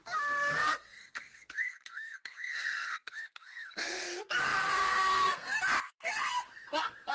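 A person laughing hard and screaming, in loud, high-pitched bursts.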